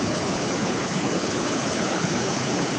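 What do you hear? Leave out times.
River water rushing over a stony bed.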